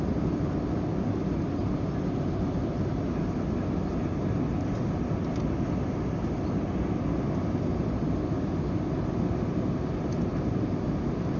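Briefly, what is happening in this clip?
Steady cabin noise inside an Airbus A320-232 on approach, heard from a window seat over the wing: the low, even rumble of its IAE V2500 turbofans mixed with the rush of air over the fuselage.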